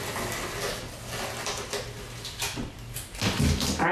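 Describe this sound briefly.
Painter's tape being peeled off a painted canvas.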